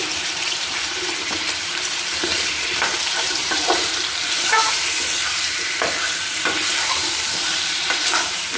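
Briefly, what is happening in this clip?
Chicken and potato pieces sizzling in oil in a metal frying pan, with a metal spoon scraping and clinking against the pan as it is stirred.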